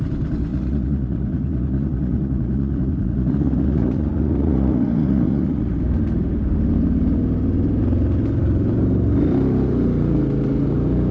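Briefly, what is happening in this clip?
ATV engine running loudly under way, its pitch rising and falling as the throttle opens and closes.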